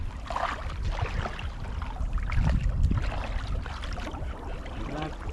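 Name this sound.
water splashing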